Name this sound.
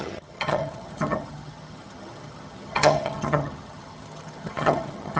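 hydraulic press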